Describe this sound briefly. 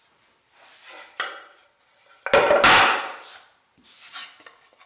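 Plywood pieces handled and set down on a wooden workbench.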